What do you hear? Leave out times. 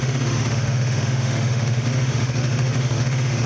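Yuneec Typhoon Q500 4K quadcopter's electric motors and propellers humming steadily in flight: a constant low hum over an even hiss, without change.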